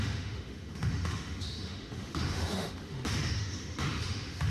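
A basketball being dribbled on a hardwood gym floor, about five heavy thumps that echo through the hall, with short squeaks of sneakers on the court.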